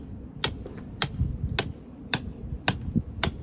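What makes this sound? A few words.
hammer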